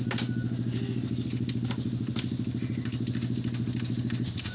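Small boat engine running steadily with an even pulsing beat, then dropping in speed and level near the end.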